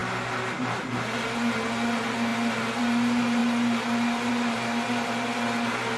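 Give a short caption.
Electric countertop blender running steadily at one speed with a steady hum, blending used cooking oil and dissolved caustic soda into a creamy soap batter.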